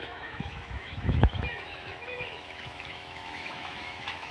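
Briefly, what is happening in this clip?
Steady hum of a battery-powered backpack sprayer's pump motor spraying pesticide, growing a little stronger later, over a steady rustling noise.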